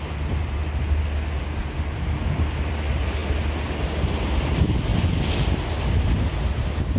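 Wind buffeting the microphone in a steady low rumble, over the hiss of surf washing on rocks.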